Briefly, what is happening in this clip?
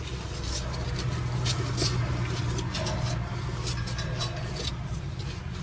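Newborn San'in Shiba puppies shuffling and scrabbling on cardboard: scattered small scratches and clicks.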